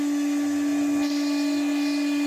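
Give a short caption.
Small CNC router's spindle running at a steady high-pitched whine as its engraving bit cuts lines into an MDF sheet.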